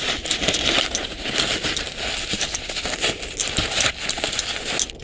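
Rustling and crinkling of a 1986 Coleco Young Astronaut Cabbage Patch Kid's white nylon space suit as hands pull it back and work beneath it, with a sharp tap about a second in and another about five seconds in, where the rustling stops.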